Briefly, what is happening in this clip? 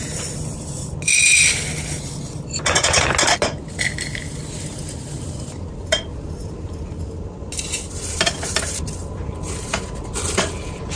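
Dried herbs and spices poured into glass jars, rustling in short pours, with light clinks of glass.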